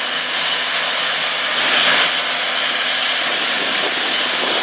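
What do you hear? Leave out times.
John Deere S690 combine harvester running at work in canola: a steady engine hum under the whir and hiss of its threshing and chaff-spreading machinery.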